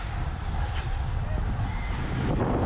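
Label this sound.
wind noise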